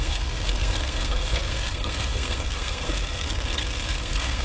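Stiff-bristled chain brush scrubbing a solvent-wet motorcycle drive chain at the rear sprocket: a steady scratchy hiss, with a low rumble underneath.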